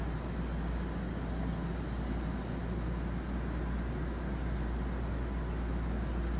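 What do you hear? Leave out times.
Toronto subway train running, heard from inside the car: a steady low rumble of wheels and motors.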